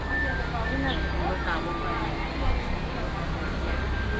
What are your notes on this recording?
Walking through the market, Walking in a small alley, Traditional small market